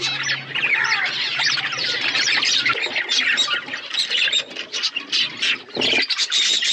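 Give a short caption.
A flock of budgerigars chattering and warbling without pause, a dense mix of quick chirps, squawks and short clicks.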